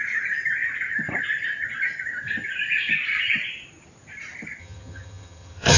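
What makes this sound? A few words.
rifle shot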